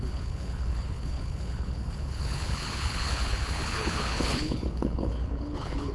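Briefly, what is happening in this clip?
Thousands of plastic dominoes toppling in a chain reaction: a continuous clicking clatter.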